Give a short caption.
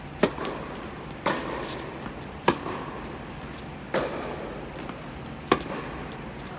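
Tennis rally on an indoor hard court.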